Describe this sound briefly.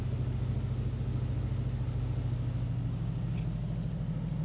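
Floatplane's engine and propeller droning steadily, heard inside the cockpit during the approach and landing on water.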